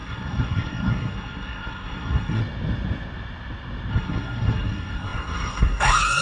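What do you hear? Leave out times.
Road traffic noise with an ambulance siren wail.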